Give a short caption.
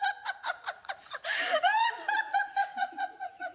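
A woman laughing heartily in quick repeated ha-ha bursts.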